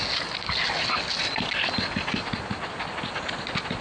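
A Labrador's claws and paws making light, irregular taps on concrete paving slabs as it steps about and walks off.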